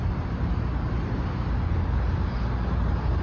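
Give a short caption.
Steady outdoor background noise at night: a low rumble under an even hiss, with a thin, high, steady tone above it and no distinct events.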